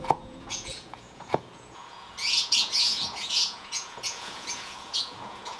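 A few sharp knife chops on a wooden cutting board, then a flock of small parrots chirping in quick shrill bursts, loudest about two and a half to four seconds in.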